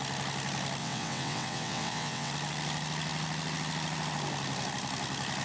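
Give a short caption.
Jabiru 3300 air-cooled flat-six aircraft engine with a Prince propeller, running on the ground on its first engine run.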